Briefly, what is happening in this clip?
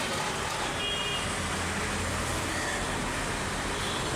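Steady street traffic rumble from a busy roadside, with a few brief clicks.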